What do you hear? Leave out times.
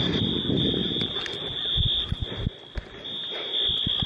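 Distant Wheelock fire alarm horns sounding the evacuation signal of a fire drill: a high, steady tone that grows louder and softer in stretches.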